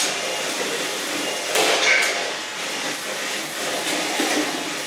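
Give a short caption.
Lego combat robots running: electric drive motors and a spinning weapon whirring, with plastic parts clattering and several sharp knocks as the robots strike each other and the wall.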